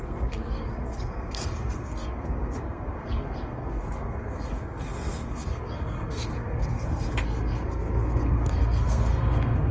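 Small scratching and clicking sounds of hands working on a threaded pressure-washer hose fitting, over a low steady hum, with one sharper click about nine and a half seconds in.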